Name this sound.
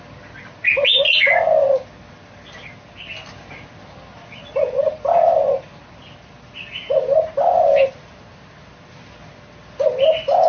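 dove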